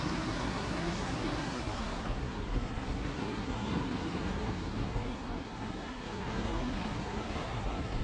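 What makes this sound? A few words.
ocean waves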